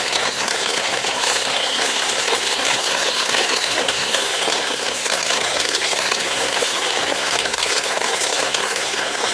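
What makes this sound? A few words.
frying food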